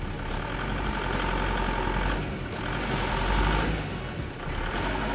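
Heavy vehicle engine running with a steady deep rumble, swelling louder twice, most strongly about three and a half seconds in.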